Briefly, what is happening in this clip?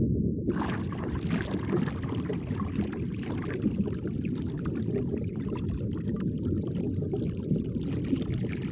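Aquarium water bubbling and trickling over a steady low rush.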